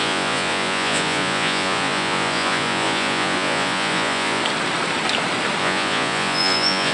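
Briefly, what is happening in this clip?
Steady rain falling: an even hiss with scattered faint drop ticks.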